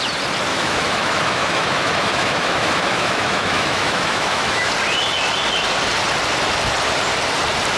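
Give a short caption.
Steady rush of falling water from a waterfall.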